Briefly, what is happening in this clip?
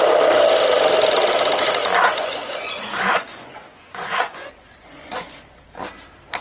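Small benchtop power saw running with a steady motor whine while cutting the cast black resin knob.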